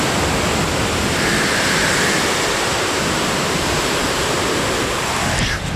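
Sea surf breaking on the rocks below a cliff: a loud, steady rush of water, with wind on the microphone. It cuts off suddenly near the end.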